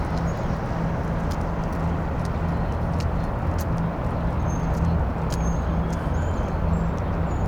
Osaka, Kita, Sugaharacho, canal bank - resting man with a radio
recording on a water canal bank, pulsating, dense, continuous city ambience, sounds like a huge fan. passing boat, water splashing, construction workers, walking couples - suits, big sunglasses, hushed conversations words. suspicious glimpses at the recorder. and the gaijin phonographer. then a 180-degree turn. a few older man warming their bones in first blasts of spring sun. one of them listening to small, ultra lo-fi, portable radio. sudden bike roar from the bridge above strangles the relaxing, lethargic space and wraps and puts the recording to an end.